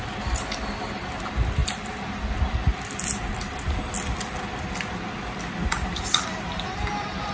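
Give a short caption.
Roasted cashews being picked out of a glass jar and eaten: scattered sharp clicks and crunches over a steady low hum.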